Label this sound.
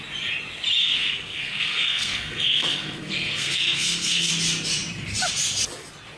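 budgerigar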